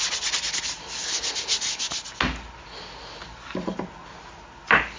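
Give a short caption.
A pad rubbing boiled linseed oil into a wooden saw handle.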